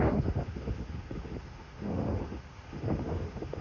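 A 2012 Ford F-550's 6.7-litre Power Stroke turbo-diesel V8 running just after a cold-weather start. It is loudest in the first second, then eases into an uneven idle.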